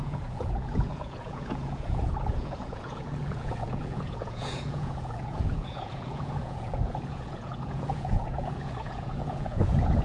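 Pedal-drive kayak under way: water washing along the hull with a low steady hum, and a few light knocks.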